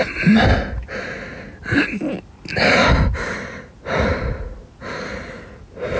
Sound effects > Human sounds and actions
Recorded using my iphone to use as a sample in a short film